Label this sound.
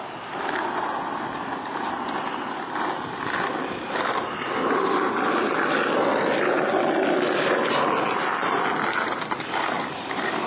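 skateboard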